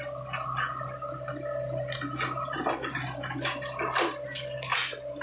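Sany SY55C mini excavator's diesel engine running steadily under a steady hydraulic whine while its bucket churns and scoops wet mud and water, gurgling and sloshing with many short knocks and splashes, the sharpest about five seconds in.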